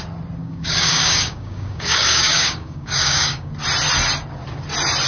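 Spray foam insulation gun spraying in short hissing bursts, six in a row about a second apart, over a steady low hum.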